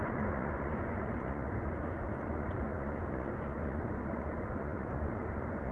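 Steady, even outdoor background noise, a constant rumble with no distinct events.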